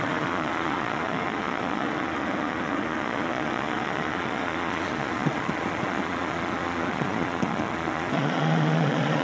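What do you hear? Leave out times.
John Deere 200LC excavator's diesel engine running steadily at an even speed, a constant low hum.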